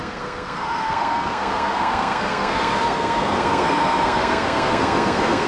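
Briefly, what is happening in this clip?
Yamaha motorcycle ridden at high speed, with heavy wind rush over the microphone.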